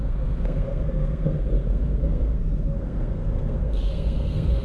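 Loud, steady low rumble of wind and road noise on the microphone during a bicycle ride, with a brief hiss about four seconds in.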